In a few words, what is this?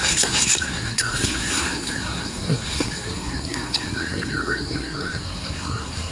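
knife whittling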